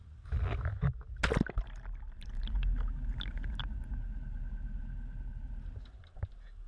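A wire crab trap going overboard splashes into the water about a second in. Then come the muffled gurgling and low rumble of the water as it sinks on its rope, heard under water, with scattered small clicks.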